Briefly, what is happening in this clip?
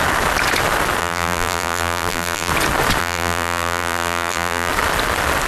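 Hand searching through shallow water among grass stems: a steady watery hiss with scattered small splashes and sharp ticks.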